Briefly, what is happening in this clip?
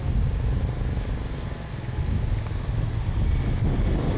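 Twin electric brushless motors and three-blade propellers of a radio-controlled ATR 72-600 model plane whining as it flies overhead.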